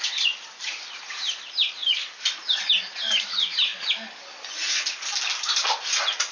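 Chickens calling: a run of short, high cheeping and clucking calls, several a second.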